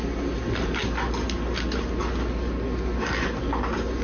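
Scattered light clicks and crinkles, about eight in all, from a kitchen knife and aluminium foil as foil-wrapped baby back ribs are probed for tenderness, over a faint steady hum.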